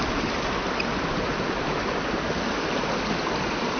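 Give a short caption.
Small, shallow, rock-bottomed stream flowing: a steady rush of water.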